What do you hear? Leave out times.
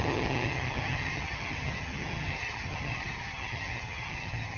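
Deutsche Bahn ICE high-speed electric train passing close by at speed.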